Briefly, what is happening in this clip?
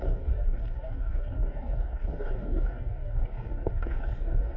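Muffled underwater sound from a camera in its housing.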